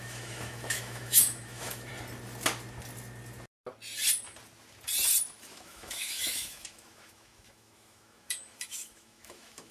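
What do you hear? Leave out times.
Dishes and cutlery clinking and clattering in scattered knocks and short scrapes.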